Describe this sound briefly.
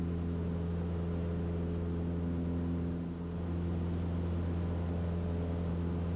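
Cessna 152's four-cylinder Lycoming engine and propeller running at a steady, loud drone in the cockpit.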